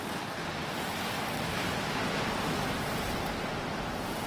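Steady rushing of ocean surf breaking on the shore, mixed with the sizzle of a large rump steak searing over charcoal.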